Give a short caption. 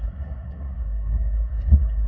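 Handling noise from two Skar Audio 10-inch shallow-mount subwoofers being shifted and touched on a trunk's sound-deadening mat: a few short, sharp knocks and taps over a steady low rumble.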